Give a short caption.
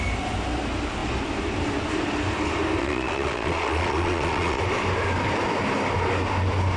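Inside a Hong Kong MTR M-Train carriage pulling out of the station into the tunnel. The rumble of the train's running gear and motors grows louder as it picks up speed.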